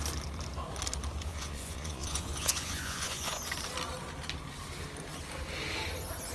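Bicycle rolling along a tunnel floor: a steady low rumble with scattered light clicks and rattles from the bike's mechanism.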